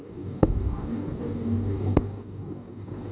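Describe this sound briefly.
Handling noise of paper sheets and the recording phone: irregular rustles, scrapes and sharp knocks.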